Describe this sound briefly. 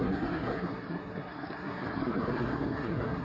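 Wind buffeting the microphone over the wash of sea water in a harbour.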